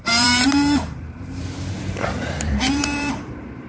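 Two short novelty-horn sounds from the Citroën 2CV's added remote-controlled sound system, each a buzzy tone that steps up in pitch partway through. The first lasts under a second and the second is shorter, about two seconds later. A sharp click comes just before the first.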